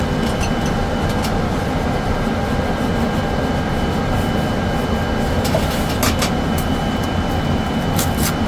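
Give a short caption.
Steady droning hum of an airliner flight deck's ventilation and equipment-cooling fans.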